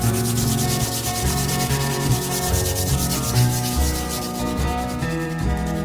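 Sandpaper rubbing to and fro along the edge of an old weathered hardwood board, a steady scratchy rasp as the splinters are smoothed off.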